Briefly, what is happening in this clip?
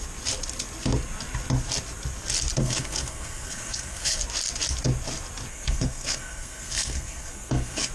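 Plastic clicks and clacks of a MoYu Meilong 10x10x10 puzzle cube being turned one-handed during the centers stage.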